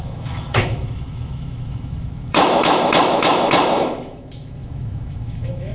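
Single shot from a .22 rimfire Walther GSP target pistol, then about two seconds later a quick string of five shots, roughly three a second, heard from downrange beside the targets, with the reports echoing briefly after the string.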